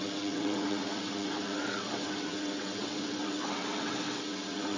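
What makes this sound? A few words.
washing machine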